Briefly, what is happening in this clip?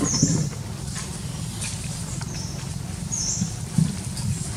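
Monkeys calling.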